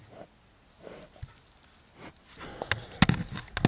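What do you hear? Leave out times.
Black bear at the trail camera, its fur brushing and its body bumping against the housing.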